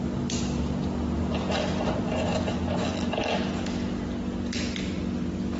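Small plastic Lego pieces clicking and rattling as they are handled and pressed together, with a sharp click about half a second in, a busier clatter around the middle, and two more clicks near five seconds, over a low steady hum.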